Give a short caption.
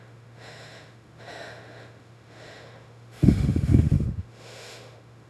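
A woman breathing hard from exertion during leg lifts.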